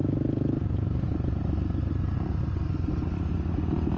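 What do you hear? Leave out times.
Honda CRF250F dirt bike's single-cylinder four-stroke engine running steadily while riding a trail.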